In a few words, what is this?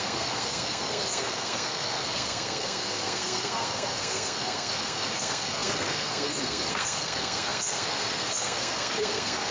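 birds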